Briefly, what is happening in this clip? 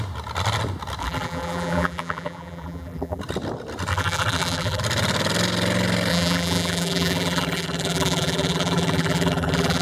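Mud truck's engine revving hard and unevenly as its tyres churn through a deep mud hole, the pitch rising and falling again and again.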